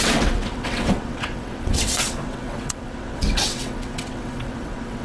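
Young kittens scuffling and pouncing, making a few short rustles and knocks against a plastic bag and the floor, with one sharp click a little past the middle.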